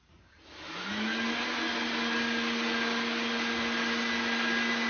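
LG Hom-Bot VRD830 robot vacuum starting its cleaning run in turbo mode: about half a second in, its suction motor and brushes spin up with a rising hum, then run steadily with a whine. The sound cuts off suddenly near the end.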